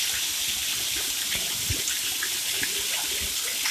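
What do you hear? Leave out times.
Small waterfall splashing down stepped rock ledges into a pool: a steady hiss of falling water.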